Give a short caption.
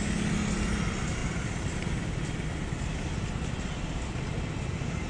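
Motor traffic at a city intersection: a steady rumble of cars and scooters.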